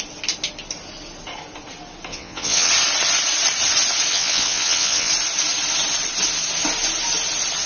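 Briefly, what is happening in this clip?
Chopped onions frying in hot oil with cumin seeds in a steel kadai.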